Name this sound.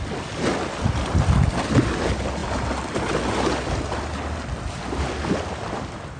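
waves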